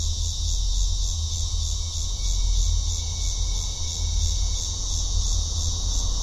Liberty Rd, Houston, TX, USA - Bugs trains Liberty Road Summer 2021
Texas, United States, September 2021